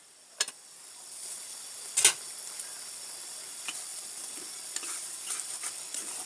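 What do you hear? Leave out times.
A metal spatula scraping and tapping against a non-stick frying pan as sliced sponge gourd, potato and onion are stirred with spices.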